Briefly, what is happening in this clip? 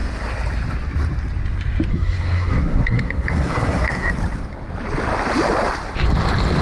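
Wind buffeting the microphone over waves washing on the shore.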